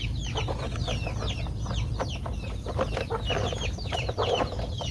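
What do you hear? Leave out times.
Hands scraping up and dropping loose, damp soil into a plastic toy dump truck bed: a continuous run of gritty scrapes and crumbles, over a steady low rumble.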